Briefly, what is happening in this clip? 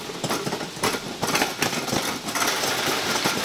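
Over a steady hiss, a few short knocks and rattles as dry fish-feed pellets are poured into plastic bowls.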